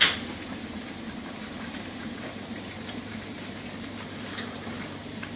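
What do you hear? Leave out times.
German shepherd puppies eating dry kibble from a stainless steel feeding pan: a steady mass of small overlapping crunches and ticks.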